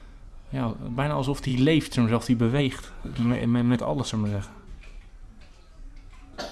gesprek met Joost over geluiden van de molen en de Stevenshof
Joost over de geluiden van de Stevenshof
talking about the sounds of the Stevenshof
Leiden, The Netherlands